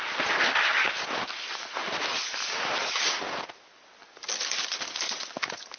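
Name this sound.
footsteps, trap box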